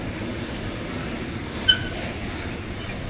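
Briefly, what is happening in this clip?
Freight train of covered hopper wagons rolling past at steady speed, a continuous rumble of wheels on rail.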